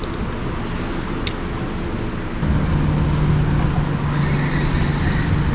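Steady wind and water noise, joined about two seconds in by a steady low engine hum.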